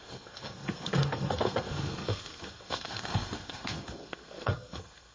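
Rustling and crackling of debris being handled and disturbed: irregular small crackles and taps, with a couple of sharper clicks near the end.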